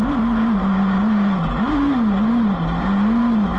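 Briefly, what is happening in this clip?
Autocross buggy's engine heard from onboard at full race pace.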